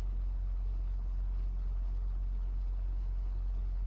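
Semi truck's diesel engine running with a steady low drone, heard from inside the cab as the truck rolls slowly.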